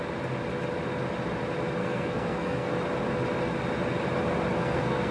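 Dean Smith & Grace Type 21 heavy-duty lathe running with its cross-slide on power feed: a steady mechanical hum from the gear train with a constant whine, growing slightly louder toward the end.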